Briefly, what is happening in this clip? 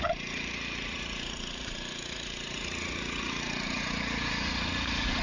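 Small boat engine running steadily.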